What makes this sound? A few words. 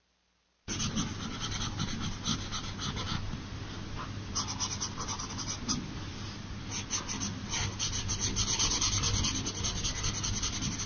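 marker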